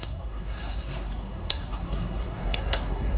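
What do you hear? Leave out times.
Eating from a noodle bowl.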